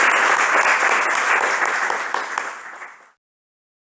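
Audience applauding in a hall, with distinct claps standing out at about four a second. The applause fades and cuts off a little over three seconds in.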